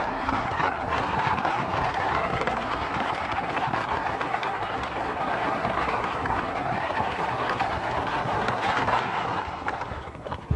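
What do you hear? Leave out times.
Steady rushing of wind and water past a moving river cruise ship, heard from its deck.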